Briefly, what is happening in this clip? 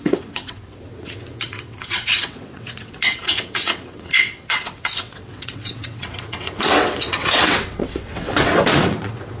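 Irregular sharp metal clicks and clanks from hand work on a Harley-Davidson Ironhead Sportster's transmission and shift mechanism.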